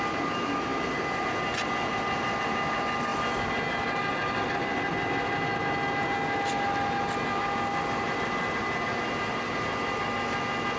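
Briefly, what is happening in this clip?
Poreba TR135 lathe's headstock gearing running with a steady multi-tone gear whine and a few faint clicks.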